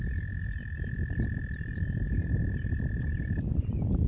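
A frog's long, steady trill held at one high pitch, stopping about three and a half seconds in, over a loud low rumble of wind on the microphone and a few faint, brief chirps.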